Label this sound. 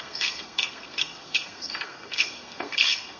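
ratchet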